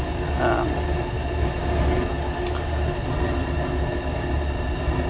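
Gas furnace running in its heating cycle: a steady low rumble with a constant hum over it.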